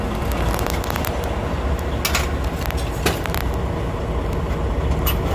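Six-cylinder diesel engine of a Hyundai Trago 380 truck idling with a steady low rumble, heard close to its freshly replaced turbocharger, with scattered light clicks.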